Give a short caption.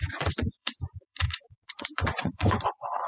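Hotpoint front-loading washing machine in its wash phase, the drum turning laundry through soapy water.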